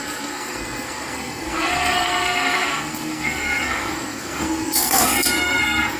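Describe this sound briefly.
Kawasaki industrial robot arm moving between picks, its joint servo motors whining in repeated spells that rise in pitch, hold and fall away.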